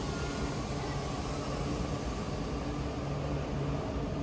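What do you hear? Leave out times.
E4 series Max double-decker Shinkansen train running, a loud steady rumble with several humming tones held throughout.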